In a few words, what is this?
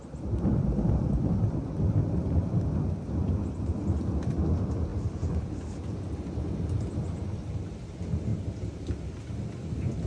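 thunder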